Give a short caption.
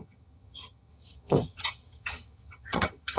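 Irregular metallic clicks and clinks of a ratchet with a 7/32 socket being fitted to and turned on the set screws of a mud motor's lower drive sprocket.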